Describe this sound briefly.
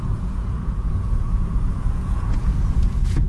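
Steady low rumble of a car's engine and tyres on the road, heard from inside the moving car.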